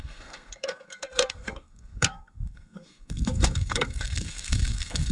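A few light metallic clinks and knocks of cookware, then, from about three seconds in, a steady, louder sizzle of onions and mushrooms frying in butter in a pot over a campfire.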